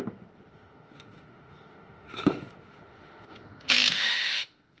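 Cordless impact wrench running briefly on a wheel's lug nut, a loud burst of under a second about four seconds in. A couple of duller knocks from handling the wheel come before it.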